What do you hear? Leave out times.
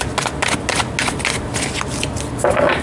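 A tarot deck being shuffled by hand: irregular runs of papery card clicks and riffles.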